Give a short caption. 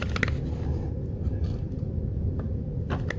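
Small cardboard cosmetic box and packaging being handled by fingers.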